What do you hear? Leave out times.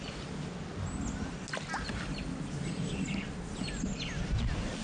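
Small birds chirping: many short, high chirps that fall in pitch, repeated throughout.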